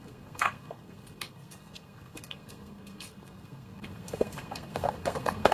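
Metal spoons scraping and clicking against plastic ice cream tubs as ice cream is scooped out. The clicks are light and scattered, with a quicker run of them about four and a half to five and a half seconds in.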